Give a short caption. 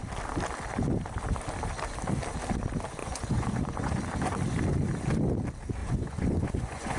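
Mountain bike rolling downhill over loose gravel and stones: tyres crunching and the bike rattling in irregular knocks, under heavy wind rumble on the camera microphone.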